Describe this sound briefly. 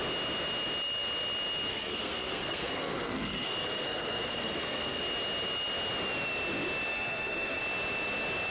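Electric motor and propeller of a radio-controlled model airplane, heard from a camera on board: a loud, high, steady whine over rushing wind noise, its pitch stepping up and down as the throttle changes.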